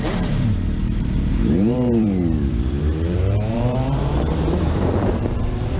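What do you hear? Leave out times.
Motorcycle engines revving and pulling away, their pitch rising and falling several times.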